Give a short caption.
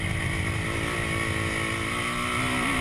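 Yamaha dirt bike engine heard close up from a camera on the bike, revving up and easing off repeatedly as it is ridden along a sand trail.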